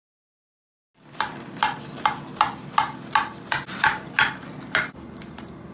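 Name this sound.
taps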